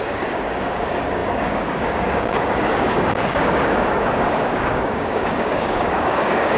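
Freight train of boxcars, hoppers and tank cars passing close at speed: a loud, steady rumble of steel wheels on rail with clickety-clack from the wheels over the rail joints.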